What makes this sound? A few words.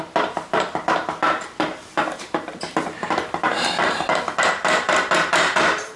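brake master cylinder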